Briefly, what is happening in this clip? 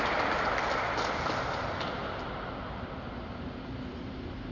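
A congregation applauding in a reverberant church.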